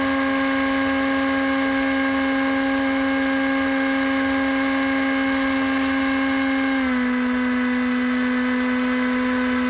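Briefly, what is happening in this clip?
Brushless electric motor and propeller of a Hawk Sky RC plane whining steadily in flight, heard from the plane's onboard camera with air rushing past.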